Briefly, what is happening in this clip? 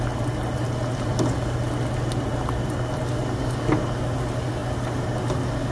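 Steel pot of water at a rolling boil with taralli dough rings cooking in it, bubbling softly and steadily, with a few faint clicks.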